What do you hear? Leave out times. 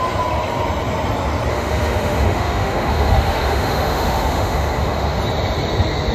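A London Underground S8 stock train pulling into the platform and braking to a stop.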